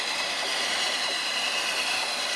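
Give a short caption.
Steam locomotive 60103 Flying Scotsman, an LNER A3 Pacific, running in with its train in a steady mix of engine and wheel noise.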